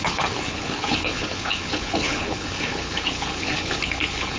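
Close-miked chewing of a crispy birria quesadilla: irregular soft crunches and wet mouth clicks, several a second.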